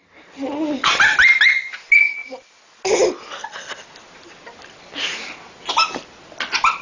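Baby squealing and laughing with excitement at mealtime, in short high-pitched bursts with sliding pitch, loudest about a second in, a brief pause near the middle, then more bursts.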